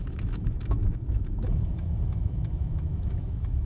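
Car cabin road noise: a steady low rumble of the engine and tyres rolling over a snow-covered road, with scattered short crackling clicks throughout.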